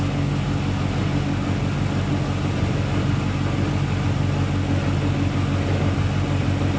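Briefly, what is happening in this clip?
Luxor WM 1042 front-loading washing machine spinning an unbalanced load, a steady low motor-and-drum hum.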